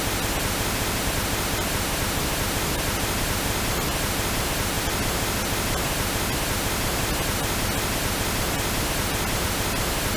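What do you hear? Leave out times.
Pink noise: a steady, unchanging hiss spread evenly from deep to high pitches, with no breaks or changes.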